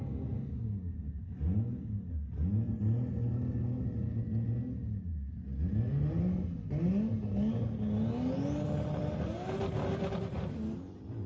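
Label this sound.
race cars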